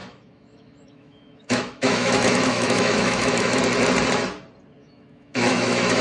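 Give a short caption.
Stick welding.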